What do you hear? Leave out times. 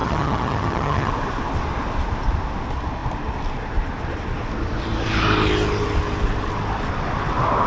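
Road traffic.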